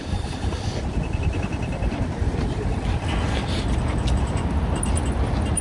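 City street traffic, a steady low rumble of passing cars, with a faint rapid ticking for a couple of seconds in the middle.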